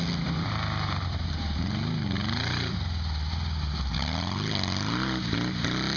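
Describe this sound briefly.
Volkswagen Baja Bug's engine revving up and down repeatedly as it is driven hard, the pitch rising and falling several times.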